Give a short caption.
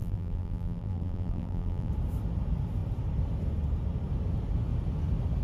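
Steady road and engine rumble heard inside a car cabin at highway speed.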